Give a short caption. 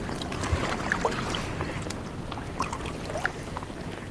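People wading through shallow floodwater among trees.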